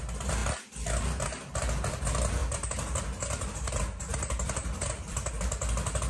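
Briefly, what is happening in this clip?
Nitrous drag car's 582 cubic-inch TRE big-block V8 on a cold start.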